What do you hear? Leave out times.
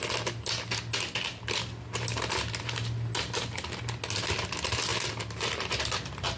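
A crinkly plastic snack bag of shoestring potato sticks being handled and shaken out, the dry sticks crackling and rustling. It starts as scattered small clicks.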